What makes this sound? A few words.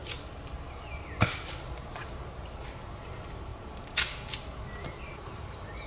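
hand saw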